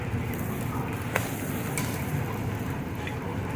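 Bread omelette frying on a flat griddle, a steady sizzle, with two sharp clicks of the spatula against the griddle about halfway through as the omelette is flipped.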